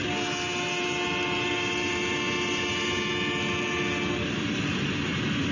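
Norfolk Southern freight train of tank cars and hopper cars rolling past, with a steady rumble of wheels on rail. Over it a sustained multi-note tone holds for about four seconds, then fades out.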